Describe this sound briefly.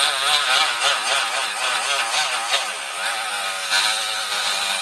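Harbor Freight Drill Master mini rotary tool with a cutting wheel running against a wooden board, its motor whine wavering in pitch as it strains under load. The wheel is only cutting a groove into the wood.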